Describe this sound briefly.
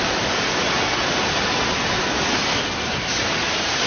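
Sea surf breaking and washing over shoreline rocks: a steady rushing of white water.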